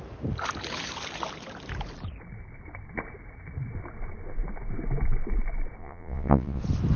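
A released trout splashing in shallow lake water as it swims off from the bank. Water sloshes at the grassy edge, and wind buffets the microphone near the end.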